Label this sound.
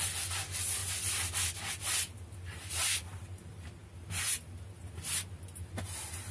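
plastic bag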